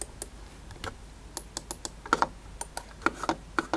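Irregular small plastic clicks and taps from a hand working a Logitech TrackMan Portable trackball, with quick pairs of clicks about two seconds in and a cluster near the end.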